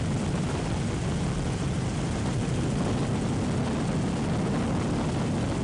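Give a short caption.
Helicopter in flight heard from inside the cabin: a steady, loud low drone of rotor and engine with rushing air over it, unchanging throughout.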